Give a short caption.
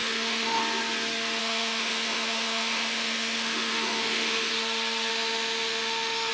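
Fan cart's battery-powered fan running.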